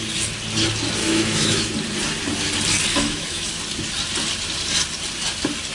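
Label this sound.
frying food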